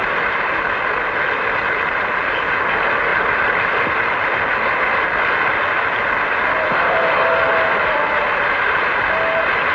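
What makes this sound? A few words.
applause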